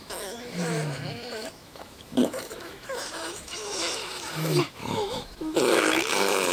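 Baby's excited squeals and babbling, growing louder near the end, with one sharp click about two and a half seconds in.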